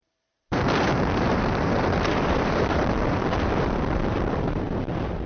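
An explosion: a sudden blast about half a second in, followed by a long rumble that fades near the end.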